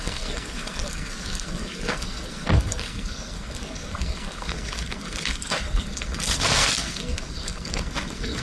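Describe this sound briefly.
Metal ladle scooping and pouring water in a plastic basin, with splashing and trickling.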